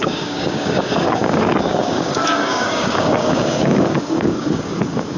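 Fabric rustling and irregular light clicks as a mesh fly sheet is pulled over a horse's back and settled into place, with wind buffeting the microphone.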